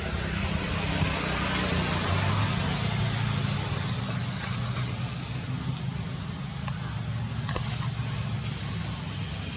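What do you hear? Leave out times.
Steady outdoor background noise: a low, motor-like hum with a constant high-pitched hiss above it.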